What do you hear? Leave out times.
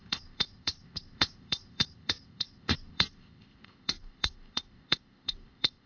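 Hammer striking a metal stake to drive it into the ground, anchoring chicken bait wired to it.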